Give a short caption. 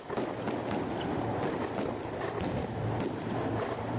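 Fireworks going off at close range: a dense, unbroken crackle of many small bangs and pops.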